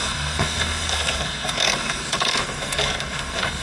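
Plastic clicks and short bursts of rapid ticking from an old car cassette radio's knobs and buttons being worked by hand: a single click about half a second in, then two brief ratcheting runs around the middle.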